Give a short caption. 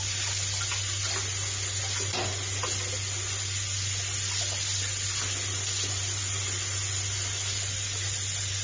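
Dishes being washed at a kitchen sink: tap water running with clinks of crockery and cutlery.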